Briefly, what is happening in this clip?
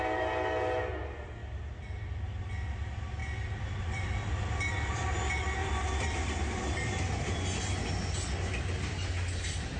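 Norfolk Southern coal train passing.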